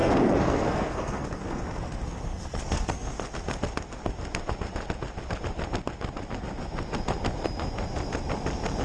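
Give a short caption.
Loud wind buffeting the camera's microphone during a tandem parachute descent under an open canopy: a constant rushing roar full of crackling pops, surging unevenly.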